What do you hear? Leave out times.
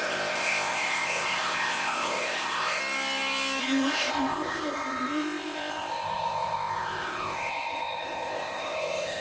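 Stationary spindle moulder running with a steady whine while its cutter machines a 45-degree bevel on a panel's edge.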